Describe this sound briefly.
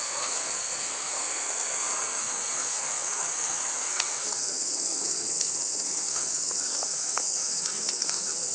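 Cicadas singing in a steady high-pitched drone, with a few faint scattered ticks.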